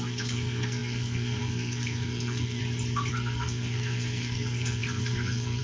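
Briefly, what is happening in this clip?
Aquarium water bubbling and trickling faintly, with small irregular drips, over a low steady hum.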